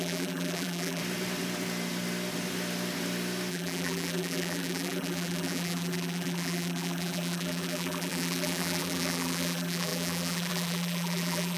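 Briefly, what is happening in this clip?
The #75 Nissan race car's twin-turbo V6 is started.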